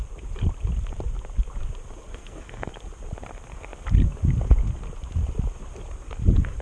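Muffled underwater rumble from water moving around a submerged camera, with irregular low thumps and swells, strongest about four seconds in and again near the end.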